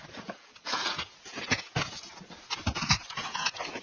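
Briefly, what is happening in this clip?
Irregular knocking, clattering and scraping of wooden boards and metal door frames being shifted in a stack and pulled out by hand.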